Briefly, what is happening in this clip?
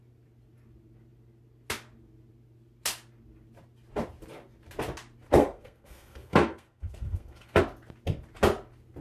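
A belt whipping a pillow.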